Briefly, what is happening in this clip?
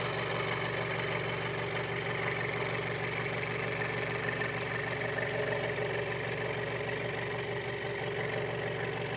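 Hegner Multicut 2S scroll saw running steadily, its blade stroking up and down as it cuts through a thin piece of wood.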